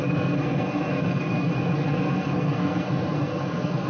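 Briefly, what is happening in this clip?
Trane commercial rooftop HVAC unit running in heating mode, its blowers and gas burners firing: a loud, steady mechanical hum.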